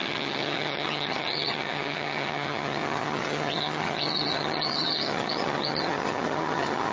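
Newly hatched chicks peeping: a few short high peeps about half a second in, then a quicker run of peeps from about three to five and a half seconds in. A steady noisy hum runs underneath.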